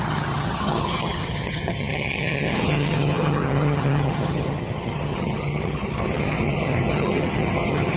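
Heavy truck's diesel engine running, rising in level between about two and four seconds in, with voices in the background.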